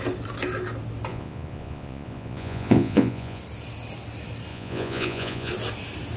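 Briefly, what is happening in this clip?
Metal spatula stirring and scraping wet spice masala around a steel kadai.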